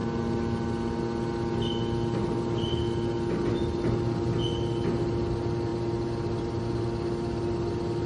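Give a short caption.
Hydraulic power unit of a scrap-metal baler running: a steady electric-motor and pump hum with several fixed tones.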